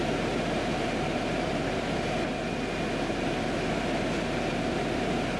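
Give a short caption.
Cabin noise inside a 2011 Orion VII hybrid transit bus standing at a stop: a steady drone of the drivetrain and ventilation fans with a faint high whine.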